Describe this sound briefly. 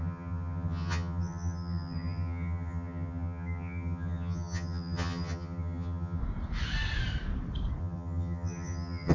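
Birds at a feeder.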